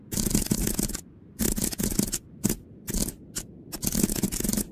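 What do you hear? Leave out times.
Computer keyboard typing in quick, irregular runs of keystrokes with short pauses between them.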